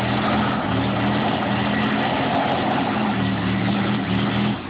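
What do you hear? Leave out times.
Jeep Wrangler YJ engine revving hard under load as it crawls through a deep off-camber rut.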